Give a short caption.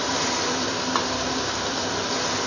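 Oil and sautéed tomato paste sizzling steadily in a stainless steel wok on residual heat, the burner just switched off.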